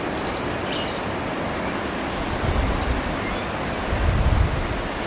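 Tropical forest ambience at dawn: a steady background hiss with a few high bird chirps and short sweeping calls scattered through it. Two brief low rumbles come about two and a half and four and a half seconds in.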